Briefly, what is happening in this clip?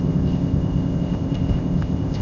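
Shenzhen Metro Line 3 train rumbling steadily as it slows and stops at a station platform.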